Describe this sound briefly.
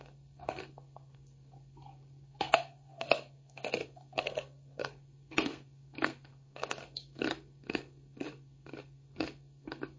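Biting into and chewing pieces of dry white chalk close to the microphone.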